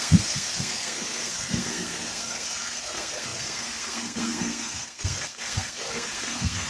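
A steady low hiss, with a short soft thump about half a second in and a few weaker ones later.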